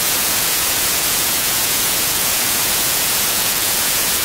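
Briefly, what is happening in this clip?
Loud, steady static hiss that does not change at all, heavier in the treble, covering any sound from the match.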